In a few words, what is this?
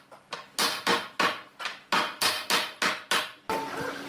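hammer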